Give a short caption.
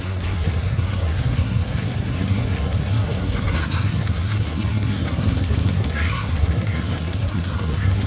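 A muscle car's engine running with a low, steady rumble as the car rolls slowly past at low speed.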